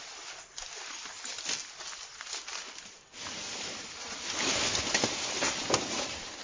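Leaves and dry undergrowth rustling and crackling as a person pushes through dense vegetation carrying a bundle of large leaves, with small twig snaps throughout, growing louder about halfway through.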